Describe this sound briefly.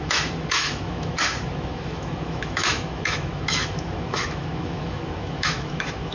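Metal spoon clinking against a ceramic plate while mixing cubes of pork belly in their marinade: scattered sharp clinks.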